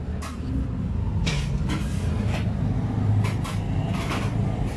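Irregular scrapes and clatters of metal cooking utensils against a griddle and counter, about seven in all, over a steady low rumble.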